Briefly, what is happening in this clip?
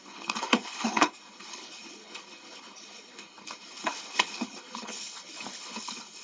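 Hands handling and fitting the plastic base cover of an electric hob: scattered light knocks, taps and rubbing of plastic.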